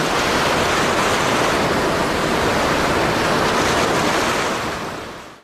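Sea waves breaking and washing up, swelling twice and then fading out near the end.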